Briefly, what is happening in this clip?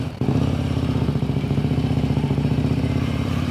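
Touring motorcycle engine running steadily at low street speed, heard from the rider's seat.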